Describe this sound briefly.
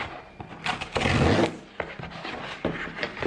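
Cardboard mailer envelope being torn open by hand.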